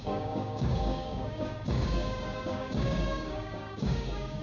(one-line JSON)
{"title": "Hahndorf Town Band, Hahndorf, South Australia - Hahndorf Marching Band", "date": "2009-05-09 06:37:00", "description": "Battle of the bands in Hahndorf today. I missed the first band to march through but was just in time to catch the home town band. Unfortunately there was only the two bands this year.\nHahndorf lost to Mitcham Town Band by just one point in both the marching and stage judging. Maybe next year.....\nRode NT4 direct into a Sound Devices 702 CF Recorder\nRecorded at 11:30am on 9 May 2009", "latitude": "-35.03", "longitude": "138.81", "altitude": "334", "timezone": "Europe/Berlin"}